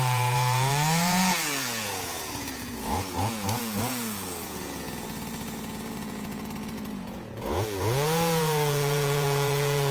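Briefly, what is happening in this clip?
Partner P70 two-stroke chainsaw felling a tree: the engine runs at high revs into the cut, its pitch sagging and recovering as it loads up in the wood.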